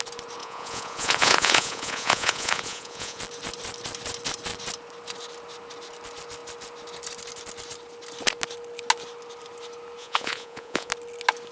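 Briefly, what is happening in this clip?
Small metal clicks and clinks of hand tools and bolts being fitted onto a cast-iron milling machine head.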